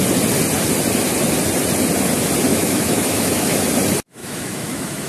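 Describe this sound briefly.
Mountain stream rushing over mossy boulders in small cascades, a steady rush of water.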